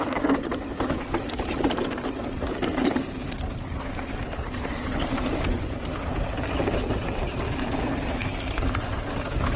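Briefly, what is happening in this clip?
Mountain bike riding down a dirt singletrack: tyres rolling over dirt and rocks, with the bike rattling and clattering over bumps and wind noise on the camera microphone.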